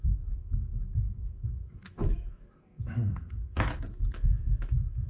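Handling noise at a workbench: low, uneven bumps and rubbing with a few sharp clicks and taps as a grease syringe and small differential parts are moved about and set down, the loudest tap about three and a half seconds in.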